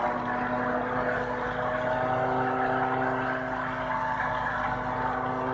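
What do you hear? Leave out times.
Tractor engine running steadily, driving a PTO forage chopper as maize stalks are fed in and chopped.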